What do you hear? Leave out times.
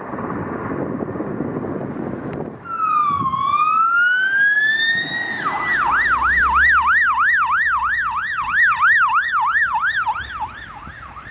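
Fire truck sirens passing.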